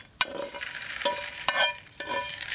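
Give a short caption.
Freshly roasted coffee beans poured from a metal pan into a plastic bowl, rattling in several pours, with clinks and knocks of the metal pan throughout.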